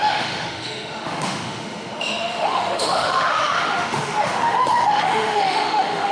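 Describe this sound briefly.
Indoor volleyball game in a large echoing gym.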